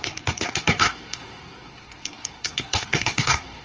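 Typing on a computer keyboard: two quick runs of keystrokes, each about a second long, with a pause between, as two short words are typed.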